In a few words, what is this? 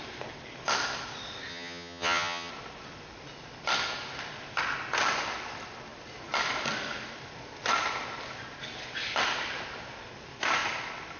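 badminton racket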